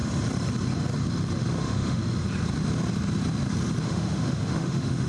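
Several 500 cc single-cylinder speedway motorcycles running together at the start line, a loud, steady engine sound as they are held ready for the start.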